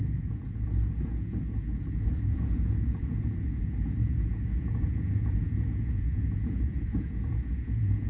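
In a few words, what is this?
vehicle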